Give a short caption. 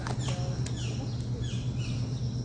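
Small birds chirping repeatedly in short falling chirps over a steady low hum.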